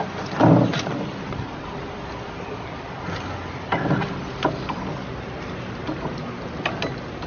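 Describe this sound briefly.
Goat's hooves knocking and scraping on a wet wooden picnic table: a scatter of short, sharp taps and knocks, irregularly spaced, over a steady background hiss.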